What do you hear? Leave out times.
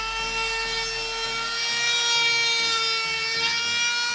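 Corded handheld electric power tool running at high speed with a high whine.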